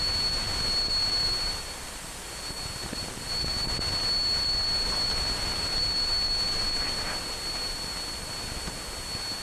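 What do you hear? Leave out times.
A steady, high-pitched single test tone from a horn loudspeaker, picked up by a microphone over a faint hiss. Its loudness drops and comes back several times as a board is held in the way of the reflected and direct sound beams.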